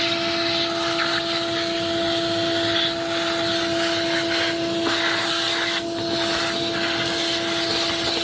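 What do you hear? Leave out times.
Vacuum cleaner running with a steady hum, its hose nozzle sucking mouse droppings out of an empty car battery tray, with occasional clicks as bits are drawn up.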